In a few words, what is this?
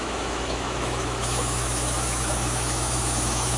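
water pump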